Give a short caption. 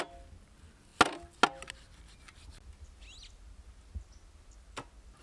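A heavy butcher's knife chopping into a buffalo head.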